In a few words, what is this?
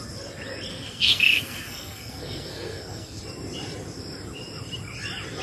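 ambience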